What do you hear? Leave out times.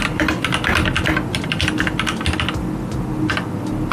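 Typing on a Keychron Q1 V2 aluminium mechanical keyboard fitted with Gateron G Pro Brown tactile switches: quick runs of key clicks broken by short pauses.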